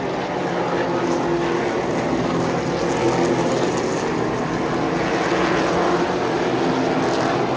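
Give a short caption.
Super late model stock cars' V8 engines running at speed around the oval, a steady, loud engine sound with no pauses.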